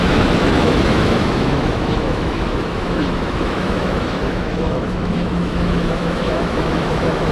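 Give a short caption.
Sea surf washing against a rock breakwater, a steady rush of waves, with wind on the microphone and a faint steady hum underneath.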